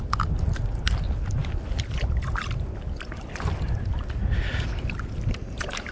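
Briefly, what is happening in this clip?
Steady low wind rumble on the microphone with water lapping, and scattered light clicks and small splashes as a caught speckled trout and its line are handled at the water's surface.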